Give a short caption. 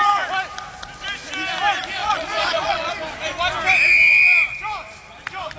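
Several voices shouting and calling across a rugby pitch during open play.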